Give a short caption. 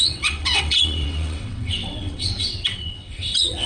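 Javan myna singing.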